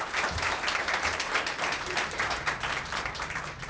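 Small audience applauding, many hands clapping at once; the clapping thins out near the end.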